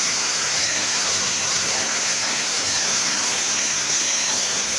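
Steady rushing hiss of a waterfall spilling down a cliff face into a pool.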